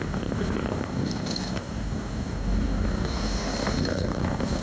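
A tabby cat purring in a low, steady rumble while being stroked, its fur rubbing and rustling against the microphone.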